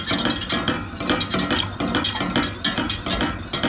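Wire whisk beating a milk-and-roux sauce in a stainless steel saucepan, its wires scraping and clicking quickly and unevenly against the pan as milk is worked into the butter-flour roux.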